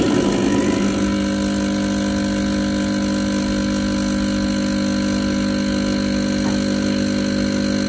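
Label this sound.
espresso machine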